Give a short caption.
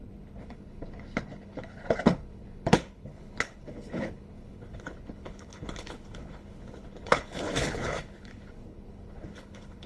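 Clear plastic bag and packaging crinkling as a wooden birdhouse kit is unpacked by hand.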